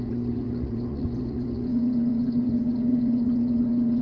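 Aquarium pump motor humming steadily, a constant low electrical drone with a little low rumble in the first couple of seconds.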